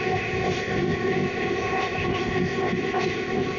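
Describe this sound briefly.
WAG-5 electric locomotive's horn sounding in long, steady single-pitched blasts.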